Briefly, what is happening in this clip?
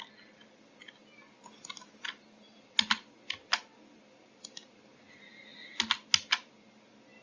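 Computer keyboard keys being pressed: irregular single clicks with a few quick clusters.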